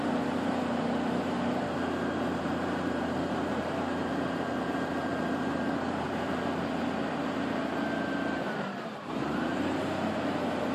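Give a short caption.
Diesel engine of a Hyster container top loader running steadily.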